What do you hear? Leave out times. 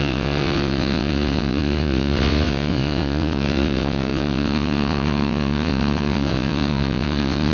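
Bajaj Pulsar motorcycle's single-cylinder four-stroke engine running steadily while riding, heard from the seat.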